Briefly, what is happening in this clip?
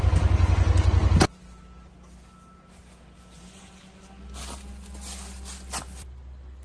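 An engine running steadily at an even pace.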